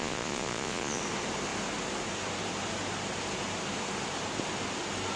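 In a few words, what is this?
ambient noise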